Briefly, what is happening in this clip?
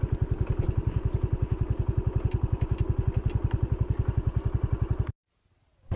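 Honda Pop 110 single-cylinder motorcycle engine idling with an even, rapid putter.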